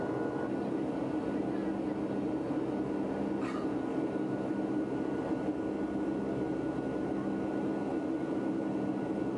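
Steady cabin drone inside an Airbus A321-211 climbing after takeoff: the roar of its CFM56 turbofans and rushing air, with a steady hum of several tones over it.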